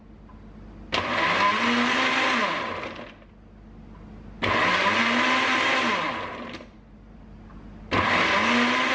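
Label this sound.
blender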